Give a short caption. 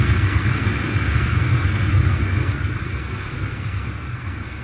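Motorcycle riding at road speed: loud, steady wind rush over the helmet-mounted camera with the engine's low drone underneath.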